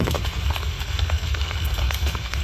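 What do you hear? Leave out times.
Light rain: scattered drops tapping on a tarp shelter over a low steady rumble.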